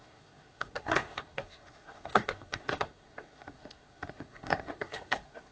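Plastic clicks and knocks as a laptop battery pack is fitted into the underside of an Acer Aspire 2930Z laptop, ending in a sharper click as it is pressed home.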